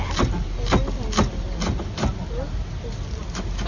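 Kitchen knife chopping shallots and garlic on a wooden cutting board: irregular knocks of the blade hitting the board, about five in the first two and a half seconds, then lighter ones.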